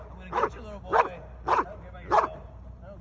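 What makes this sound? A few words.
dog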